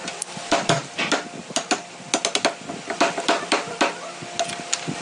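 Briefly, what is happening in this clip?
Mallet striking a wood chisel that chops out a joint in a softwood beam: a string of sharp, irregular knocks.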